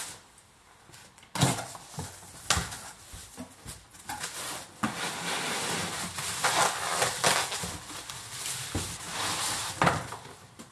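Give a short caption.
Cardboard box flaps and the plastic wrapping around a motorcycle seat being handled, rustling and crinkling in bursts with occasional knocks.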